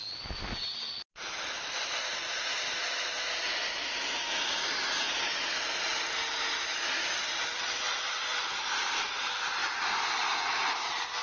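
Electric drill spinning a foam-backed sanding disc against a carved wooden door panel: a steady hissing whir of motor and abrasive on wood. About a second in the sound drops out for an instant, and the higher whine of an angle grinder sanding a flat panel gives way to the drill.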